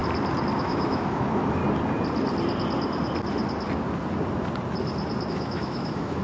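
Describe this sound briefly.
Outdoor ambience: a steady hum of distant city noise.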